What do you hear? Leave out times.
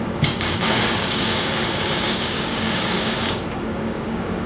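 Welding on a steel firewood holder.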